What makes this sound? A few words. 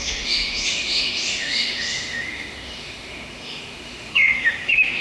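birds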